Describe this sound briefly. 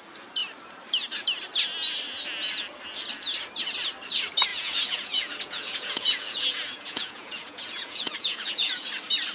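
Taveta weaver chattering: a dense, continuous stream of fast, high-pitched notes mixed with short arching whistles.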